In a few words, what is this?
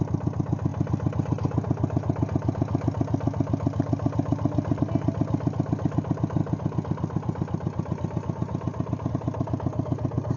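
tractor engine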